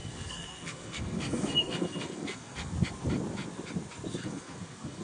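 Shiba Inu panting quickly, about three breaths a second.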